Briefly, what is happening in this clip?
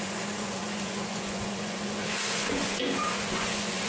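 A wooden spoon stirs a curry base in a stainless steel pot, knocking against the pot a few times, over a steady low hum and a faint hiss.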